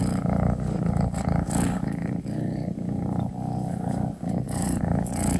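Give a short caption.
A young kitten purring steadily, right up against the microphone.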